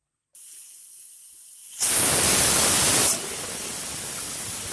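Hawkins pressure cooker whistling: steam hisses out under the weight valve, starting about half a second in. It grows to a loud burst for about a second, then keeps on as a steady hiss. This is the cooker's whistle, the sign it has reached full pressure and the khichdi has had its one whistle of cooking.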